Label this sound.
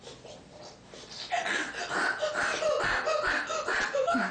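child voice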